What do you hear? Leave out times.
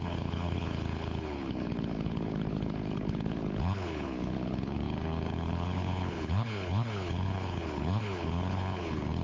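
Pinkway PKW-63ACK 63cc two-stroke chainsaw running during its first run and tuning. The throttle is blipped again and again.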